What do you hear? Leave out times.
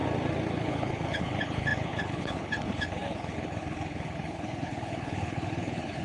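Motorcycle engine running steadily while riding in traffic, with road and wind noise and a few short knocks.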